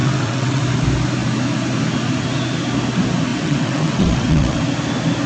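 Steady droning hum, like a running fan or motor, with a sharp knock a little past halfway and a softer one just after it.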